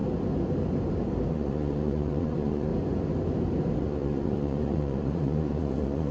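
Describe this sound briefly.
Steady low roar inside an airliner cabin in flight: jet engine and airflow noise, unchanging throughout.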